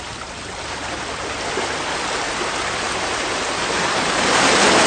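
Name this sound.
ocean waves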